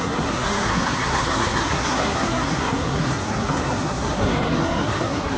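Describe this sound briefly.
Steady, even rolling noise of a log train's loaded wagons running along the track, with no distinct engine note.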